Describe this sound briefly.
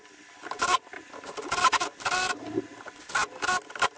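Irregular clicks, knocks and short scrapes of a dismantled Bosch electric hand planer being handled: turned over, set down on a wooden workbench and its base plate worked by hand.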